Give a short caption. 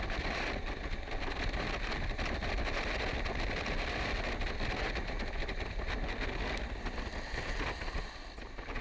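Wind rushing over the microphone during a fast downhill run on inline skates, with the hiss of the skate wheels rolling on wet asphalt. Steady throughout, with a heavy low rumble.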